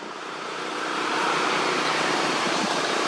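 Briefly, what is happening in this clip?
Outdoor background noise, a steady hiss with indistinct distant voices.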